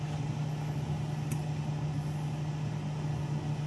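Steady low hum with an even background hiss, and a faint tick or two.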